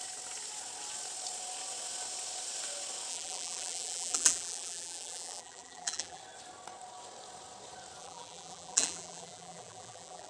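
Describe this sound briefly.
Egg frying in hot oil in a pan.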